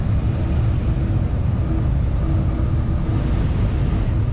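Shinkansen bullet train running at speed, heard from inside the passenger cabin: a steady, loud low rumble of wheels and running noise.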